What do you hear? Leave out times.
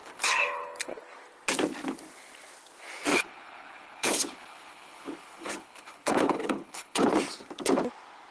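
A knife being stabbed repeatedly into an aluminium soda can on a plastic play table: about ten sharp knocks and clangs spaced irregularly.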